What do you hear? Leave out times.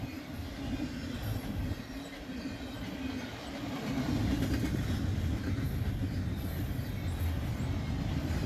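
BNSF double-stack intermodal train's well cars rolling past: a steady rumble with the clickety-clack of wheels over the rails.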